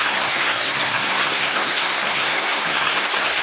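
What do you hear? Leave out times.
Steady rushing noise of flowing water, like a stream, even in level throughout.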